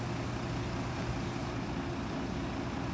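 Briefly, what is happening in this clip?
Volvo B9TL double-decker bus's six-cylinder diesel engine idling steadily.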